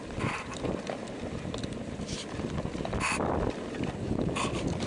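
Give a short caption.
Wind noise on the microphone of a camera fixed to a moving bicycle, with irregular knocks and rattles from the bike.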